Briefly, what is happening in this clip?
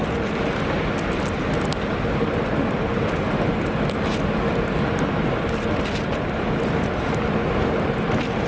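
Steady city street traffic on wet pavement: a continuous wash of passing cars, with a faint steady hum underneath.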